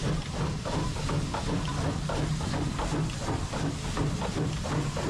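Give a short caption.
Steam locomotive CPR 2023 passing close by, hissing steam over a quick, even beat as the engine, tender and coaches go past.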